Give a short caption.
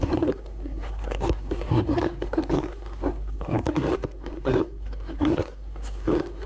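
Close-miked biting and chewing of crunchy, icy frozen chunks.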